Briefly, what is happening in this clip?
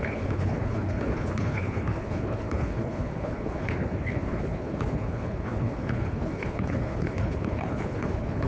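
Basketball being dribbled on an outdoor hard court.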